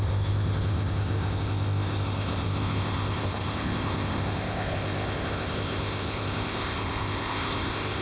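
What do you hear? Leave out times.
Chevy dually's 454 big-block V8 idling steadily as it warms up on a fresh thermostat and topped-off coolant.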